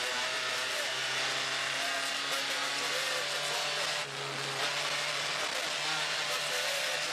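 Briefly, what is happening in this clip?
A rally car's engine running hard at high revs, its pitch rising and falling a little.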